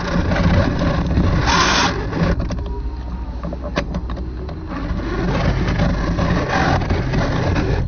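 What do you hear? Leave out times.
Electric kitchen blender running under load, churning oranges with water into juice.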